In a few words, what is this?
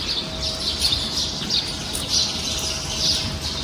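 birds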